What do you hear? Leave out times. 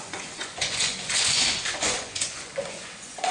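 A door being opened.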